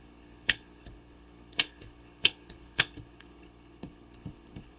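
Sharp clicks of the test and reset buttons being pressed on portable GFCI cord units, with the units' internal contacts snapping as they trip and reset. Four loud clicks in the first three seconds, then fainter ticks.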